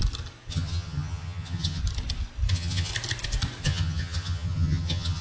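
Typing on a computer keyboard: irregular keystroke clicks, with a quick run of keys about halfway through.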